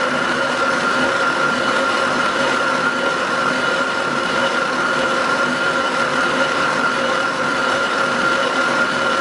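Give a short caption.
Stand mixer's motor running steadily as its attachment kneads a soft bread dough in a metal bowl.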